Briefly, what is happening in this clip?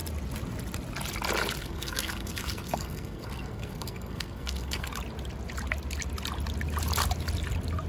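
Shallow river water trickling and splashing close by, with scattered short clicks and knocks.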